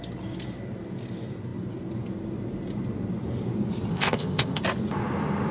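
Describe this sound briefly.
Car cabin noise while driving: a steady low rumble of engine and road.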